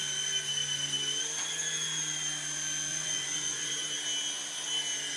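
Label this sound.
toy helicopter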